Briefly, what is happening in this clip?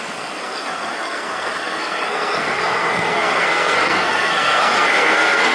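Street traffic.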